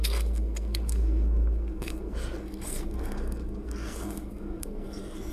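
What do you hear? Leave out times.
Close-miked eating of spicy crayfish: many small sharp clicks and cracks of shells being broken and peeled, mixed with sucking and chewing of the meat.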